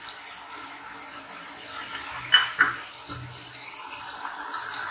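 Chicken karahi simmering in its sauce in a wok, with a steady sizzle and bubble, as a wooden spatula stirs it; two quick knocks of the spatula on the pan about halfway through.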